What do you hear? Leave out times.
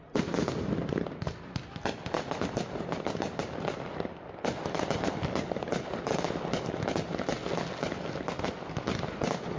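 Consumer fireworks going off in a dense barrage: rapid launches and bursting shells, one pop and bang after another, with a few brief lulls.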